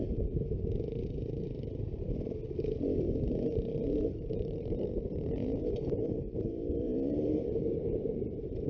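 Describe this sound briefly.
2018 Beta XTrainer two-stroke dirt bike engine running under load on a trail, its pitch rising and falling several times as the throttle is opened and closed.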